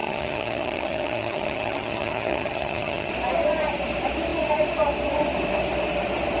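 Steady mechanical drone in an airliner's jet bridge and cabin during boarding, with a faint murmur of passengers' voices.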